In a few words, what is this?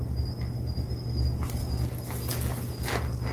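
handbag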